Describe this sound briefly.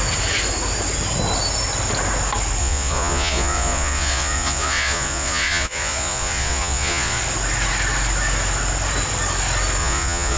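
Insects calling in a steady, unbroken high-pitched drone.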